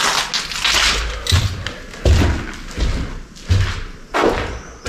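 Footsteps over a debris-covered floor: crunching and scraping on rubble with a low thud at each of about five steps.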